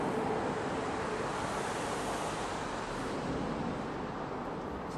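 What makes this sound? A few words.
traffic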